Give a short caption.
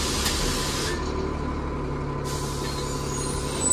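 Transbus Trident double-decker bus heard from inside the passenger saloon. It slows with its engine and drive whine falling.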